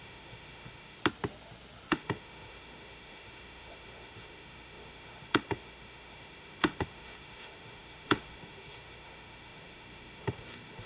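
Computer mouse button clicking, mostly in quick pairs, scattered through the stretch.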